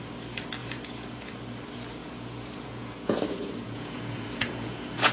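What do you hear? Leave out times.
Plastic takeout food containers being handled and opened.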